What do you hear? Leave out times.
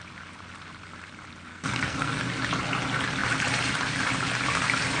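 Moose chuck roast sizzling as it sears in hot canola oil in a stainless steel skillet.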